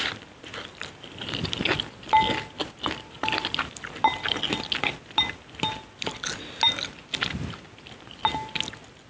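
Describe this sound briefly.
Close-miked chewing and biting of spicy fried instant noodles (mie goreng), with short ringing clinks and scrapes of a fork and wooden spoon against a glass bowl.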